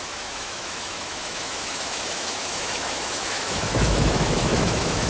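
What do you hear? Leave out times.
Heavy rain falling steadily with thunder.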